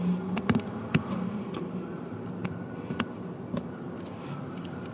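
Plastic LEGO Technic parts clicking as blue friction pins are pressed into a black Technic beam: a series of sharp, irregularly spaced clicks and knocks, the loudest a little over a second in.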